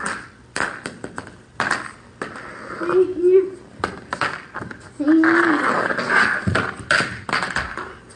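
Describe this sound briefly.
A hockey stick clacking against a puck and a hard floor: sharp knocks at an irregular pace throughout.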